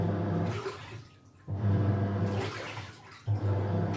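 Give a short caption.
Toshiba Star Crystal Drum 5 kg top-loading washing machine agitating its load in the rinse cycle.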